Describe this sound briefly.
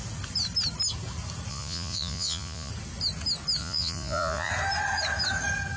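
A chicken chirping repeatedly in short, high, falling notes, in quick runs of two to four.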